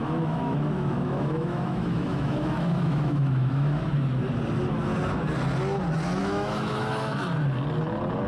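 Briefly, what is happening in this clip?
Several pre-1980 banger racing cars' engines running hard at once, their notes rising and falling as the drivers rev, lift off and accelerate around the track.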